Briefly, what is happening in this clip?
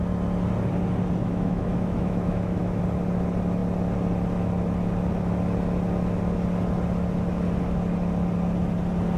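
Yamaha MT-07's parallel-twin engine breathing through an Akrapovič exhaust, pulling steadily at cruising speed on the road. The engine note holds at an almost constant pitch throughout.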